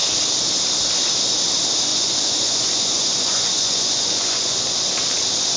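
Steady outdoor hiss, strongest in the high range and unchanging, with no distinct events.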